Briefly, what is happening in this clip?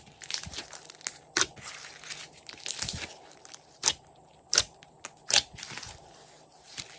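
Pink slime being stretched and squeezed by hand, giving irregular sticky crackles and sharp pops as trapped air pockets burst, over a faint steady hum.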